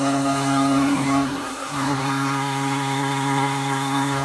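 Arena goal horn sounding a loud, steady, single-pitched blast that breaks off briefly a little under two seconds in and then sounds again, signalling a home-team goal.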